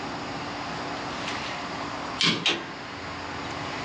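Two sharp metal clacks about a third of a second apart, roughly two and a half seconds in: a 100-pound magnet snapping onto the steel frame rail and sheet-steel panel. A steady low hum runs underneath.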